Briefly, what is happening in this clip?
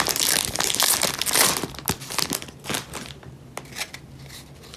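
Foil trading-card pack being torn open and crinkled by hand.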